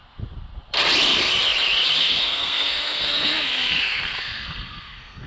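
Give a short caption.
RC drag car's brushless electric motor on a 4S battery making a full-throttle pass.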